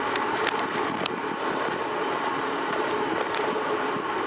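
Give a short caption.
Ride noise picked up by a camera mounted on a Fuji Team road bicycle rolling along a paved street: a steady rush of wind and road noise with a constant rattle of the mount.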